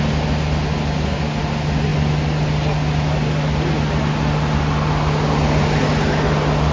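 Steady vehicle noise heard from inside a car moving slowly through a road tunnel: a constant low engine drone over even road and tyre rush.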